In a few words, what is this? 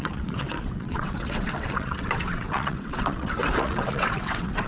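wind and water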